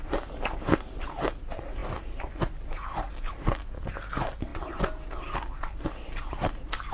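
Crunching bites into a block of packed crushed ice soaked in purple liquid, with chewing between them. The crunches are many, crisp and irregular.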